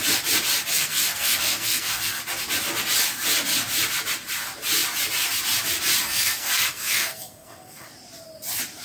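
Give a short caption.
A chalkboard being wiped clean with a board duster.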